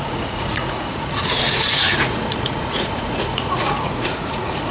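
A crunchy bite into a raw pear about one and a half seconds in, followed by a few small clicks of chewing.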